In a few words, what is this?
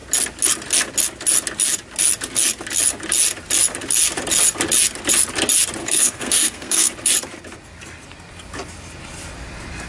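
ratchet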